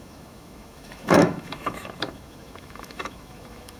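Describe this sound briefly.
Wooden parts of a beech-wood toy timber truck knocking and clicking as it is handled.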